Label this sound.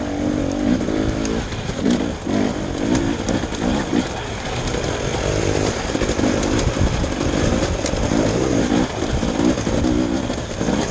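dirt bike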